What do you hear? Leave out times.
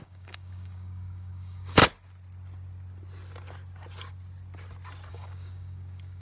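Axe blows splitting firewood on a chopping stump.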